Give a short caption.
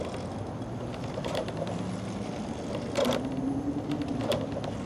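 City street traffic noise.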